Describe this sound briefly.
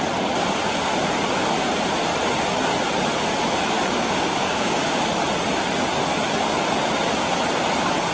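Fast, shallow mountain stream rushing over rocks, a steady even noise throughout.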